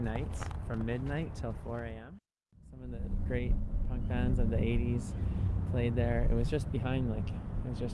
East Village, Calgary, AB, Canada - Punk Bars of the 80s
“This is my Village” explores narratives associated with sites and processes of uneven spatial development in the East Village and environs. The recorded conversations consider the historical and future potential of the site, in relation to the larger development of the East Village in the city.